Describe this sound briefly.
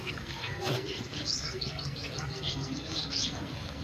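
Small birds chirping in quick strings of short high notes throughout.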